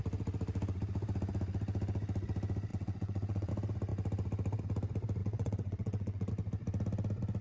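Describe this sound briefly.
A Power Wheels Jeep go-kart's 200cc single-cylinder four-stroke engine running through its muffler.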